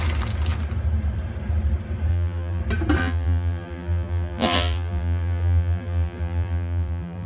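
Diced potato, carrot and corn kernels tipped into a stainless steel pot of water with a brief splashing rush, then two sharp metallic clinks, the second louder, as the glass lid goes onto the pot, about three and four and a half seconds in. A steady low hum runs underneath.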